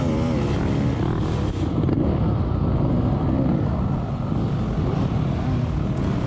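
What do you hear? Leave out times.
Off-road motorcycle engine running hard, its pitch rising and falling again and again as the throttle is worked on and off.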